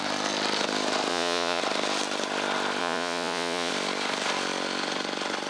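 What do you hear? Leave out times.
1955 Sears Craftsman rotary lawnmower's 1.5 hp two-cycle Power Products engine running under load as it cuts thick, overgrown grass, its speed sagging and picking up again a few times.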